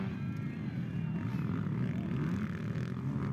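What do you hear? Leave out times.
Several motocross dirt-bike engines revving and racing together, their pitch rising and falling as the riders accelerate and shift.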